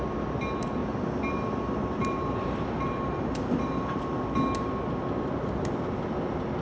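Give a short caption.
Diesel locomotives leading a train toward the listener.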